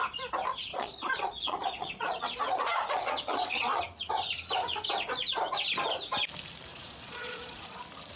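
Chickens clucking and calling busily, many short calls in quick succession. About six and a half seconds in, this cuts to water running steadily from a tap into a bucket of rotis.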